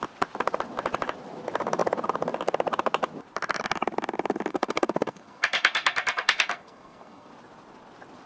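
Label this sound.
axe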